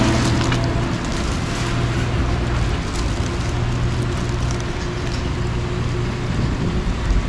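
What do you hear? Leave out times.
Night street ambience in a market alley.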